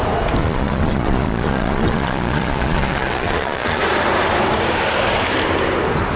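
Outdoor ambience dominated by wind buffeting the microphone, a choppy low rumble over a steady rush of noise, with a faint high chirp right at the start.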